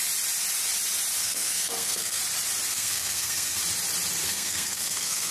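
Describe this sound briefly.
Cumin and coriander frying in hot oil in a kadai: a steady sizzling hiss, stirred now and then with a steel spoon.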